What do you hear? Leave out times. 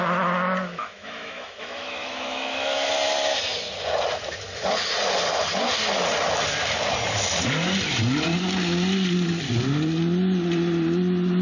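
Historic rally cars at full throttle on a loose gravel stage, passing one after another. The engines rev hard and the pitch drops sharply at each gear change or lift, over the hiss and rattle of gravel thrown from the tyres.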